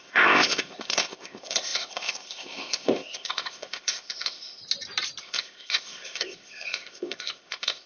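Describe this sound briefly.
Scattered metal clicks, taps and scrapes of hand tools, a screwdriver and pliers, working the tail end of a chrome motorcycle silencer.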